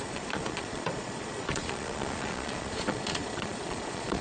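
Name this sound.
clicks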